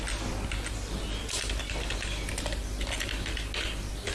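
Computer keyboard typing: a faint, irregular scattering of key clicks as a block label is typed in.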